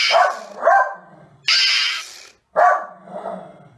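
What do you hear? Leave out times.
Gutted plush penguin toy's sound chip playing through its small speaker.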